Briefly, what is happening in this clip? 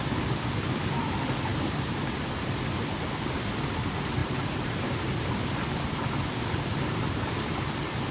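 Steady outdoor background: a constant high-pitched hiss over a low hum, with no distinct events.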